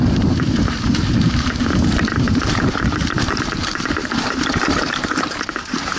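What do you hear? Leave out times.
Mountain bike rolling fast down a dirt forest trail: tyres running over dirt, rocks and dry leaves, and the bike rattling over the bumps.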